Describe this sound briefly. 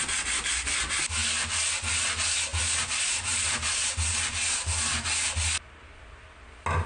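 Old wooden suitcase boards being hand-sanded with sandpaper: quick, even back-and-forth rubbing strokes.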